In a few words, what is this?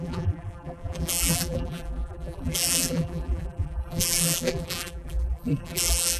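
ratchet wrench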